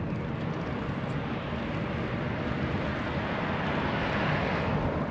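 Wind buffeting the microphone and a rushing noise while riding a bicycle. The rush grows louder about three and a half seconds in, then eases off.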